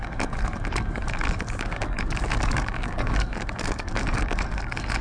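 Car driving along a patched, uneven asphalt road, heard from inside the cabin: a steady low rumble of road and engine noise with frequent small knocks and rattles.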